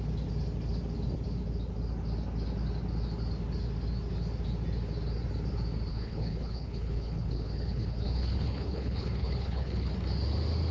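Airboat engine and its large air propeller running steadily at cruising speed. Near the end the low drone steps up to a higher, louder note.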